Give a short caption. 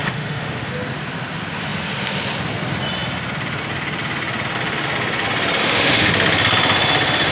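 Steady road-traffic noise from a nearby street.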